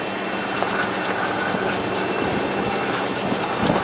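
Diesel locomotive idling steadily, with a brief low knock just before the end.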